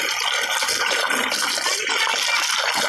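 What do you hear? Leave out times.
A thin jet of water hissing steadily from a leak in a black plastic pipe.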